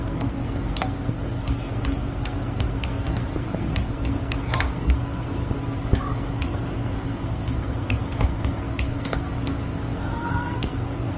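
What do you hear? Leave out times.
Scattered, irregular clicks from a computer mouse and keyboard during 3D modeling work, over a steady low hum.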